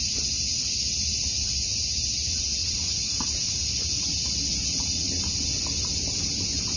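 A steady chorus of insects: a dense, high-pitched hiss that holds without a break, over a faint low rumble.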